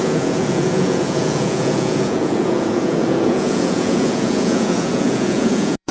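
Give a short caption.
Gas torch flame running with a steady, loud hiss as it heats metal parts.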